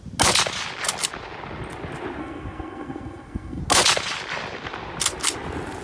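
Two rifle shots from a Model 1889 Schmidt-Rubin straight-pull rifle firing 7.5x55 Swiss ammunition, about three and a half seconds apart, each followed by a long fading echo. Sharp metallic clicks after each shot as the bolt is worked to chamber the next round.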